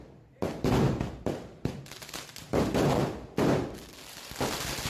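Aerial fireworks bursting overhead: about six sharp bangs at irregular intervals, each followed by a fading tail.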